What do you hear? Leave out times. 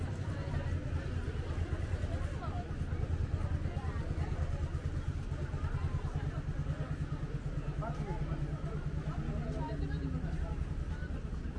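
Busy street ambience: scattered talk of passers-by over a steady low rumble.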